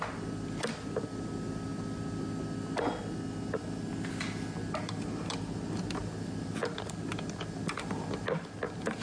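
About a dozen scattered light clicks and taps over a steady low hum, with a brief soft hiss near the end.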